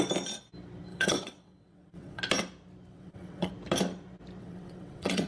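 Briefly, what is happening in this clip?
Ice cubes dropped one at a time into a glass tumbler, clinking against the glass and a stainless steel straw.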